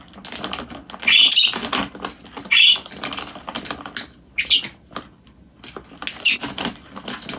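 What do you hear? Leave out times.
A rosy-faced lovebird working the swing lid of a plastic bin: a dozen or more sharp, irregular plastic clicks and clacks, some in quick pairs, as the lid tips and knocks.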